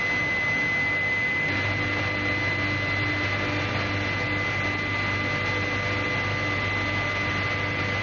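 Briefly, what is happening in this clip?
Continuous induction heat-treatment furnace line running.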